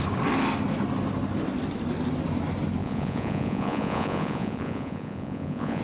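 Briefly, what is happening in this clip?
Race truck V8 engines running steadily.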